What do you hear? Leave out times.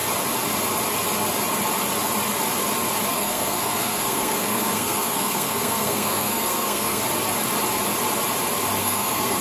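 Late-1970s Maytag A806 top-load washing machine running with a steady, even noise and a low hum underneath, with no break or change.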